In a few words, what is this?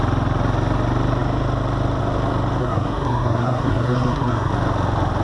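ATV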